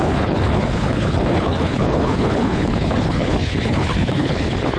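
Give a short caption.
Steady wind rush on the microphone from a motorcycle cruising at highway speed, mixed with the low drone of its engine and tyres on the road.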